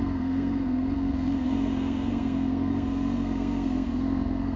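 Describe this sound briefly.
Yamaha R6's inline-four engine through an SC Project exhaust, running at steady revs with its pitch holding nearly level, without any big rev rises or drops.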